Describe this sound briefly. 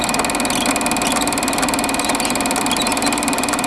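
Film projector running with a steady whirr and fast, even clicking.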